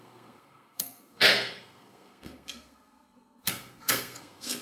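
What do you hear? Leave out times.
Blocks of small magnetic balls snapping and clacking together as they are pressed and fitted into place: irregular sharp clicks, a few louder knocks, and short rubbing scrapes as the blocks slide against each other.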